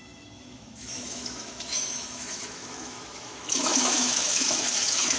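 Zurn 1.6 gpf toilet flushing: a hiss of water begins about half a second in, then a loud rush of water surges into the bowl about three and a half seconds in and tapers off near the end.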